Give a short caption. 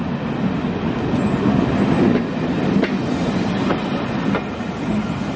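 Passenger coaches of a departing steam train rolling past, with a steady low rumble and regular clicking of wheels over rail joints.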